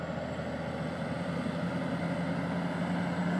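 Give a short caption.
Large rubber-tracked tractor's diesel engine running under load as it pulls two tandem earthmoving scrapers: a steady drone whose pitch shifts slightly now and then, growing louder as the machine comes closer.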